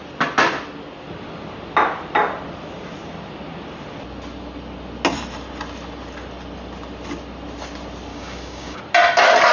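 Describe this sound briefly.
Clear plastic refrigerator door bins being lifted out and handled: a few light knocks.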